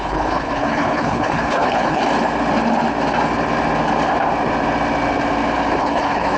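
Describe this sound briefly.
Wheel loader's engine running steadily.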